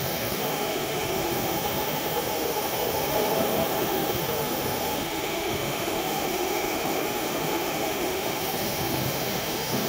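Hand-held hair dryer running steadily, an even rush of blown air that drops slightly about five seconds in.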